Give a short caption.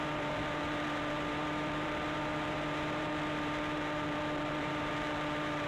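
Motor and propeller of a scratch-built FPV flying wing, heard through its onboard camera as a loud steady drone over rushing wind.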